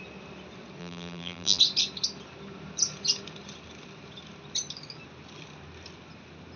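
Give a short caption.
Young sparrow chirping in short bursts of quick, high calls.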